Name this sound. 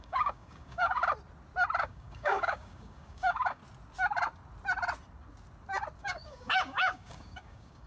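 chicken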